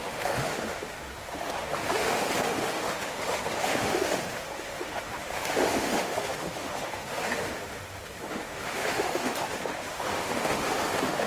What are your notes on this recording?
A late afternoon in Vatlestraumen on the outskirt of Bergen, Norway. There was next to no wind for the first time i ages, so I ran out to do some recording of a narrow fjord. Vatlestraumen is a busy route in and out of Bergen harbor, so you can hear both smaller crafts, and bigger ships in this relatively short recording. There is also a nearby airport, and a bridge. You can also hear some birds in the background, Recorder: Zoom H6, Mic: 2x Røde M5 MP in Wide Stereo close to the water, Normalized to -7.0 dB in post